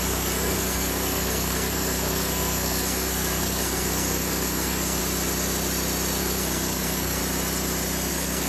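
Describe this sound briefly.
Gas engine of a Log Father portable bandsaw sawmill running steadily under load while the band blade saws through an eastern white pine log.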